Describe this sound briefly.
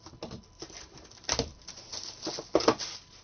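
Hands stripping shrink wrap from a sealed trading-card box and handling the cardboard boxes: crinkling plastic and scraping cardboard.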